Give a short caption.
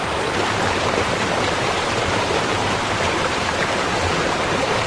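Steady noise of a river flowing.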